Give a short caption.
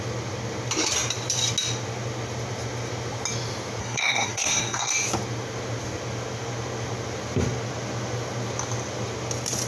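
Ceramic dishes clinking and knocking on a stone countertop as a mug and saucer are set out.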